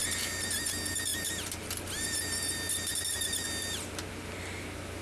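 Small cordless die grinder deburring the sheared edge of thin stainless-steel sheet: a high-pitched whine in two runs of about two seconds each, with a short break between, the pitch falling as it winds down after each run.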